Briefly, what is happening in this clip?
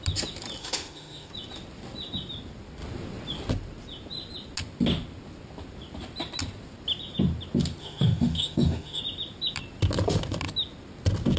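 Barred Rock and Ameraucana chicks peeping in quick runs of short, high chirps, over many sharp, irregular taps of beaks pecking at the camera, with a few heavier bumps.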